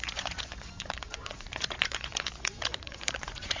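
Clear plastic packaging of a squishy toy crinkling as hands squeeze the toy through the bag: an irregular run of small crackles and clicks.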